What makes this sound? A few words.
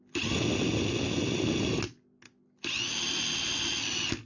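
drill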